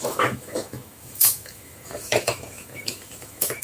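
Coloured pencils clicking and knocking against one another as they are handled and picked from a pile: scattered light clicks, the sharpest about one and a half seconds in, and a small flurry near the end.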